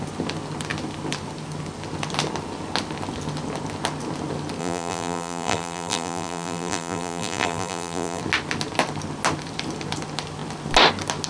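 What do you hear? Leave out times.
Wood fire crackling.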